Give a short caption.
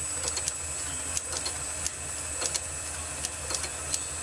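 Lorch lathe running with a steady hum and light rattle, a steel plate turning in its four-jaw chuck.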